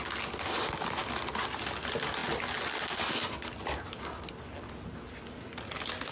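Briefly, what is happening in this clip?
Plastic and foil packaging crinkling and rustling as it is unwrapped by hand.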